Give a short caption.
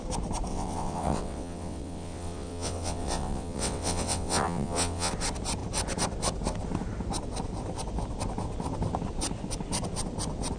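Graphite pencil scratching on paper in runs of quick short hatching strokes, faint, with a couple of brief pauses between runs.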